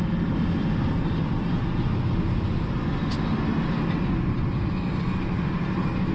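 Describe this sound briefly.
Kenworth T800 dump truck's diesel engine and road noise heard from inside the cab as the truck pulls steadily up an on-ramp and onto the freeway.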